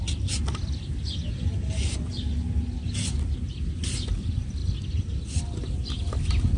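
Knife cutting slices from a ripe mango held in the hand: several short, crisp cuts at irregular intervals about a second apart, over a low rumble of wind on the microphone.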